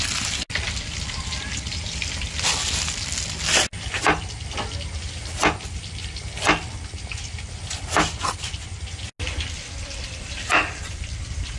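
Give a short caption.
Kitchen knife chopping vegetables on a wooden cutting board: scattered sharp knocks, sometimes a quick run of several, over a steady low background hiss.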